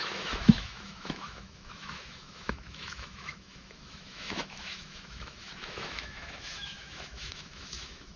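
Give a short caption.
Chest waders with rubber boots being pulled on and adjusted: irregular rustling of the thick wader material and shuffling.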